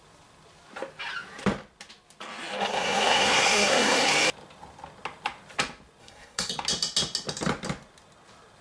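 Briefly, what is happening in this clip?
Electric stand mixer with a wire balloon whisk whipping sour cream with sugar.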